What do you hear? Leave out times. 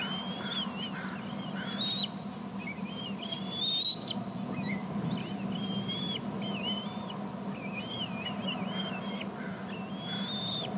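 A bald eaglet's food-begging calls.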